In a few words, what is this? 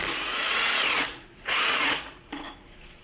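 power tool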